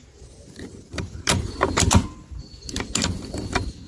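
Bolt of a CZ 452 .22 rimfire rifle being worked right after a shot: a run of sharp metallic clicks and clacks over about two and a half seconds as the bolt is lifted, drawn back and pushed home to chamber the next round.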